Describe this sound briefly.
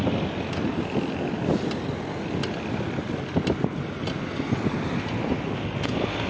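Street traffic at night: a steady rumble of car engines and tyres on the road.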